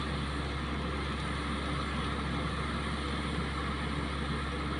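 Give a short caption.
Caterpillar crawler excavator's diesel engine running steadily as it digs and swings its boom.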